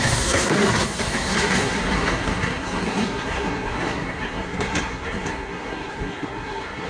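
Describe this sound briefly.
NYC Subway R160 train pulling out of a station past the platform. The rumble builds as it gathers speed.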